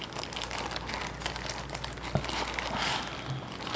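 Thin white wrapping crinkling and rustling as it is pulled off a drone battery charging hub, with small clicks and a louder rustle about three seconds in.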